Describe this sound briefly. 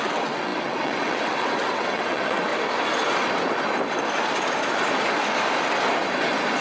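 Crude-oil tank cars of a freight train rolling past, steel wheels on the rails making a steady rushing rumble.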